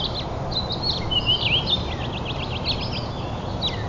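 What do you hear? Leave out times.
Many small birds chirping and singing rapid trills together in a continuous chorus, over a steady low background rumble.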